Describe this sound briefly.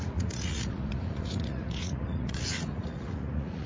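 Fishing reel being cranked to bring in a hooked Spanish mackerel.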